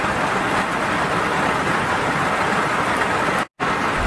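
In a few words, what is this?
rain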